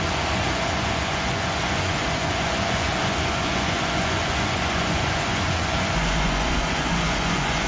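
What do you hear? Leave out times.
2001 Nissan Maxima SE's V6 idling as the car creeps at low speed onto a trailer-mounted chassis dyno.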